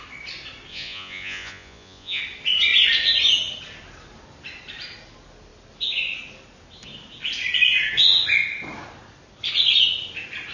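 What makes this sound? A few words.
bulbul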